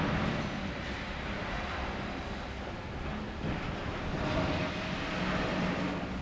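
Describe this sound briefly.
A tram running along the street, a steady low hum over a wash of rail and street noise that holds through the whole stretch.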